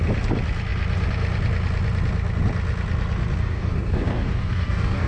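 A 1974 Ford 3000's 2.9-litre three-cylinder diesel engine idling steadily.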